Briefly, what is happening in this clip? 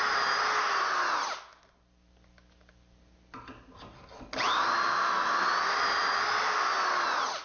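Electric drill boring dowel holes through a doweling jig's guide into a wooden rail.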